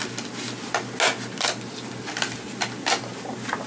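Clicks and taps from handling a Blu-ray steelbook case and its packaging: about seven separate sharp clicks spread over a few seconds, the loudest about a second in.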